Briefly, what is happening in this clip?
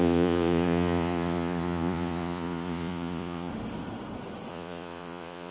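An electric multiple-unit train pulling out of the station: the motor whine rises in pitch as it accelerates over a rumble of wheels on the track. The sound grows louder.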